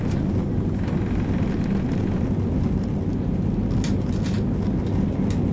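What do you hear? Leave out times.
Airliner cabin noise of an Airbus A320-214 at takeoff power, its CFM56 turbofans giving a loud, steady rush with a low hum as the aircraft leaves the runway and climbs away.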